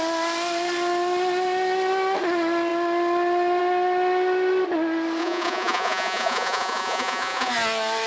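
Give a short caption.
Hill-climb race car engines accelerating hard up the course.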